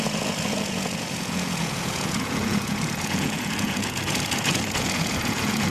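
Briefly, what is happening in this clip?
Vikhr-30 two-cylinder two-stroke outboard motor running under way at a steady speed, with wind and water wash.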